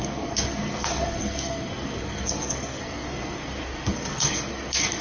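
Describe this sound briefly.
Computer mouse and keyboard clicks.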